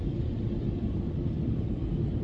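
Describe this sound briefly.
Drive-through car wash machinery running, a steady, loud rumbling noise heard from inside the car's cabin.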